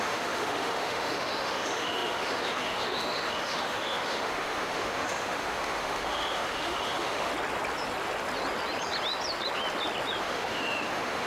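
A shallow creek running over rocks: a steady rush of water, with scattered high bird chirps.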